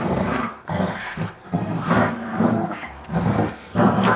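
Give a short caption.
A Chihuahua and a large dog play-fighting, growling over and over in short bursts.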